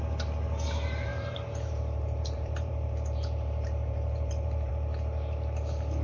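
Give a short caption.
Small monkeys eating, handling their food with faint scattered clicks and taps over a steady low hum.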